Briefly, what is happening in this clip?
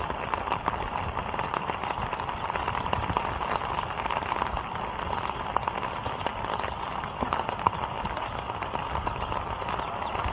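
Steady rain falling, a continuous hiss of drops.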